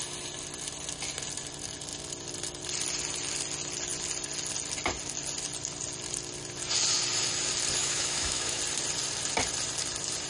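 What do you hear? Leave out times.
Egg-battered potato fritters frying in hot oil.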